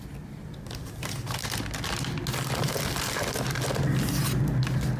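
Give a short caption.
Packaging crinkling and rustling as it is handled during unpacking.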